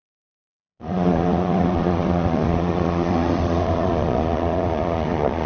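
Car driving at road speed: steady engine and tyre noise with a low hum. It cuts in abruptly out of dead silence about half a second in.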